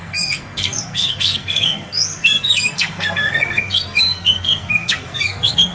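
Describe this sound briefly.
Songbirds chirping and calling, many quick high chirps, slurred whistles and a rapid trill following one another throughout.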